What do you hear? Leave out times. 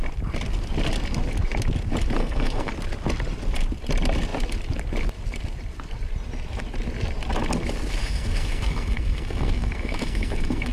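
Mountain bike ridden over a rough, stony trail, with constant rattling and knocking from the bike and wind rushing on the microphone.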